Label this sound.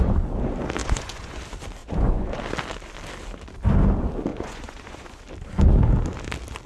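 gym chalk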